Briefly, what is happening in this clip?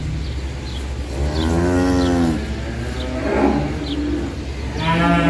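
Holstein dairy cattle mooing repeatedly.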